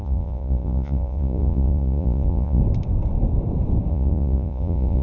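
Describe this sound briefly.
Steady low rumble of wind buffeting the microphone of a camera on a bicycle being ridden along a road, with road noise underneath.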